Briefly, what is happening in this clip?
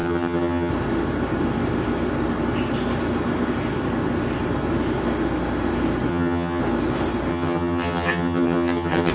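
Window air conditioner running with a steady hum.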